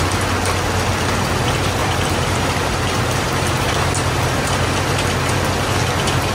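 Light rain: a faint, steady hiss with a few scattered drops ticking.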